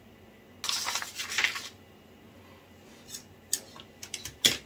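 Handling sounds of an iPhone 14 Pro and its cardboard box on a wooden table: a scraping rustle about a second in, then a few light clicks and a soft knock near the end.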